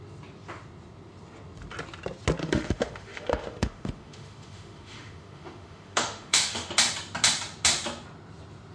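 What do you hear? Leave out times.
Handling noises from gloved hands working a plastic bottle of cooking oil.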